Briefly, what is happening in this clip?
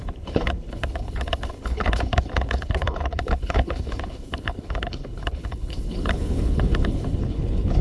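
Wind rumbling on a helmet-mounted action camera's microphone during a fast mountain-bike descent, with many sharp clicks, knocks and rattles from the Specialized Enduro full-suspension bike as its tyres hit roots and rock.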